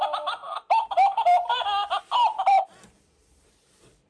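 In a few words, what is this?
toy speaker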